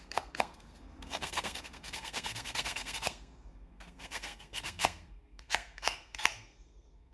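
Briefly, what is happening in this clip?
A small plastic part being roughened by hand before gluing.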